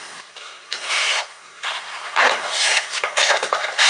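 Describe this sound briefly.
Kraft cardboard box handled and opened by hand: cardboard rubbing and scraping.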